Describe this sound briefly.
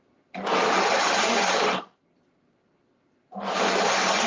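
Optimum G2.6 high-speed blender running its smoothie program on a thick raw-cashew cream mixture. The motor pulses on and off.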